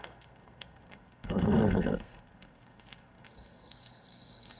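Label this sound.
horse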